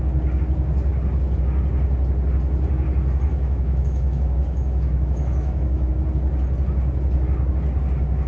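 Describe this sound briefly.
Inside a city bus cruising along a freeway: a steady low engine drone mixed with road and tyre noise through the cabin.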